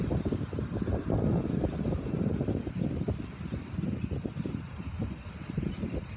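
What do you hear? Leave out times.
Union Pacific mixed freight train rolling through a grade crossing: a continuous rumble and clatter of passing cars. Gusts of wind buffet the microphone in irregular surges.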